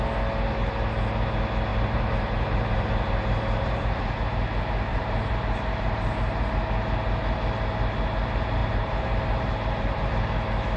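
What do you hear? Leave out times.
Aerial platform fire truck's engine and hydraulics running steadily as the 22 m telescopic boom extends and raises its basket, a constant low hum with a few steady tones.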